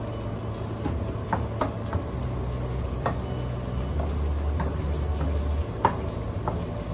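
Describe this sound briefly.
Sliced onion and ginger sizzling in a frying pan as they are stirred, with a scattered handful of sharp clicks from the utensil against the pan.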